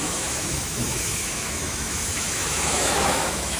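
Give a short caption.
High-pressure washer jet hissing as it sprays water over a car's body to rinse off foam, a steady hiss that swells and eases as the wand moves, over a steady low hum.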